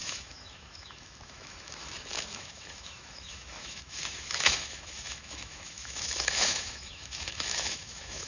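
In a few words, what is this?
vegetation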